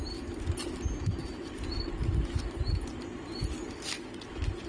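Hands tearing and crinkling a processor's cardboard-and-clear-plastic blister pack, rustling irregularly with a few sharp plastic clicks.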